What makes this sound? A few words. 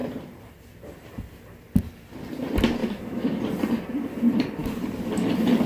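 toy train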